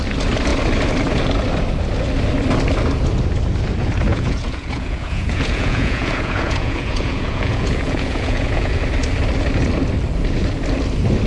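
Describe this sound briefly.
Wind buffeting a bike-mounted camera's microphone during a fast mountain-bike descent, mixed with tyres rolling over a dirt trail and the bike rattling over bumps. The noise is loud and steady.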